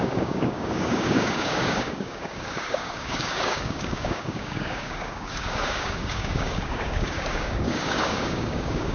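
Small waves washing in on a sandy shore, surging every couple of seconds, with wind buffeting the microphone as a low rumble. The sound cuts off abruptly near the end.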